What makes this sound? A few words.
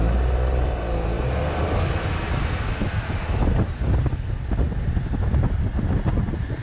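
wind noise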